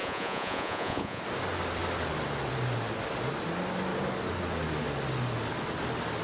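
Loud rush of a fast river in flood, with an off-road vehicle's engine revving up and down from about a second in as it labours through deep water at a ford.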